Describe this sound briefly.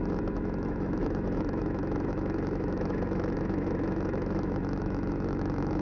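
Motorcycle engine running under way, with heavy wind noise on a microphone mounted low by the front wheel.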